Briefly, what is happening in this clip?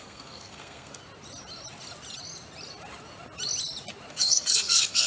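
Wild birds calling.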